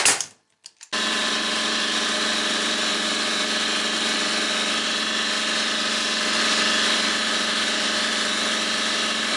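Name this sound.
air compressor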